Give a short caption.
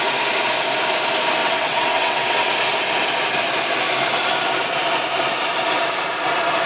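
Steady rush of air over a glider's canopy and through its open cockpit vent in flight, with a faint steady whistle in it.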